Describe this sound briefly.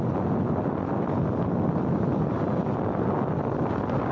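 Steady wind rushing over the microphone of a moving two-wheeler, mixed with road noise of the ride.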